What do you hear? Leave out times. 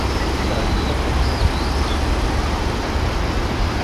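Steady city traffic noise with wind rumbling on the microphone at times, and a few groups of short high bird chirps.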